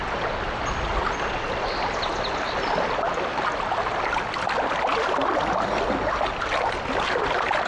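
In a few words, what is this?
river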